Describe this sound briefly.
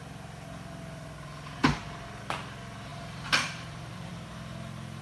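Motorcycle workshop background: a steady low hum.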